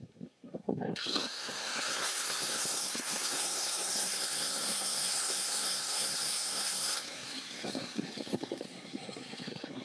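Angle grinder with a 4.5-inch 40-grit flap disc grinding down the metal hub of a lawn-tractor wheel to smooth and level it. It runs loud and steady for about six seconds, then is switched off and winds down with a high whine that falls in pitch.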